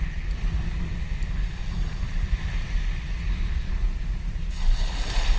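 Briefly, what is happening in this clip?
Wind buffeting the microphone in a steady low rumble.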